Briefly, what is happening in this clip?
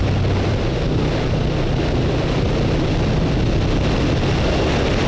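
Motorcycle engine running at road speed under loud, steady wind rush over a helmet-mounted camera, with the low engine note shifting a little now and then.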